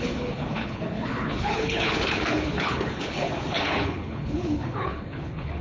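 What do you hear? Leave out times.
Indistinct voices of adults and children talking.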